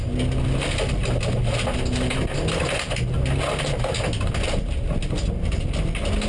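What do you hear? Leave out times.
Toyota Yaris rally car's engine heard from inside the cabin, its revs repeatedly climbing and dropping as it is driven hard through gears and corners. Loose gravel crunches and rattles against the car throughout.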